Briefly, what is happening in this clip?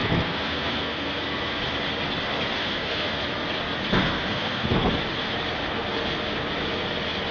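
Storm wind blowing hard and steadily in a blizzard, strong enough to lift a telehandler onto two wheels.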